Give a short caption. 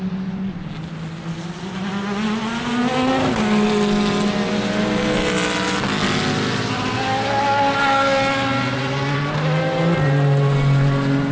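Endurance race cars' engines running through a corner, several at once, their notes climbing as they accelerate and dropping at each gear change.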